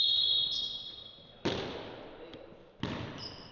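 A referee's whistle blown once, loud and high, for about a second. Then a basketball bounces twice on the hardwood gym floor, each bounce echoing in the large hall.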